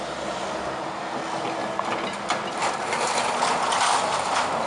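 Level-crossing barrier mechanism humming as the booms finish rising, fading out in the first second or so; then a car drives over the crossing, with rising tyre noise and sharp clicks and knocks as it runs over the rails.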